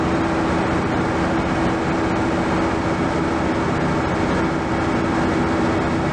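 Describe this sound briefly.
MARC diesel locomotive standing and idling close by: a steady, loud engine rumble with a held hum.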